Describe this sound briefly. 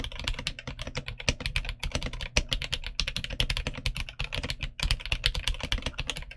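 Fast, continuous typing on a Womier V-K66 mechanical keyboard with Jixian Red switches and PBT Cherry-profile keycaps: a dense run of key clacks.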